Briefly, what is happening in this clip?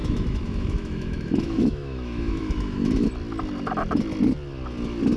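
Enduro motorcycle engine heard from on the bike, revving up and down over and over as it rides across rough ground, with occasional sharp knocks.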